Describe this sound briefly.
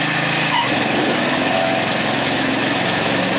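The 24-horsepower engine of a Craftsman DYT 4000 riding mower running steadily, just started with a little choke.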